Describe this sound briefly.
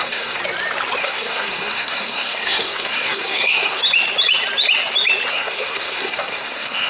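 Running water, like a babbling stream.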